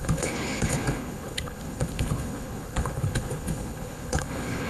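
Typing on a computer keyboard: quiet, separate keystroke clicks at an uneven pace.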